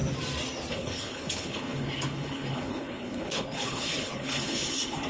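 Aluminium momo steamer tiers and a small steel bowl being handled, with scattered light clinks and one sharp metallic clink about three seconds in.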